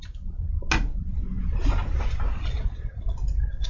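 Hard plastic graded-card slab handled in the fingers: a sharp click about a second in and a few lighter clicks near the end, over a low steady hum.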